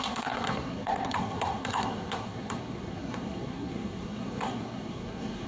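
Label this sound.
phone tapping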